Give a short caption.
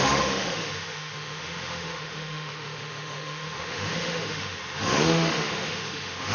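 VW Golf Mk3 engines in three separate recordings.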